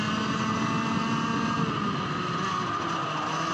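Rotax Max 125 cc two-stroke kart engine running at speed, picked up by a camera mounted on the kart. Its note holds steady and dips slightly in pitch about halfway through.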